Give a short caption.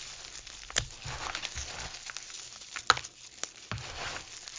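Hands crushing and crumbling chunks of gym chalk reforms: irregular crunching and crackling as the pieces break and powder sifts down.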